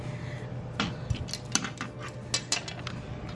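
A quick run of about ten light clicks and clinks of small hard objects over roughly two seconds, starting about half a second in, over a steady low hum.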